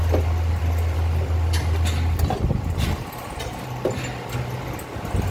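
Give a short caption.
Scattered clicks and light knocks of cables and connector fittings being handled at an inverter's wiring end, over a low rumble that cuts out and comes back several times.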